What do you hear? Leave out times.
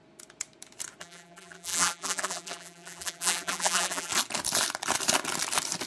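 The wrapper of a 2011-12 Elite hockey card pack crinkling and tearing as it is pulled open by hand.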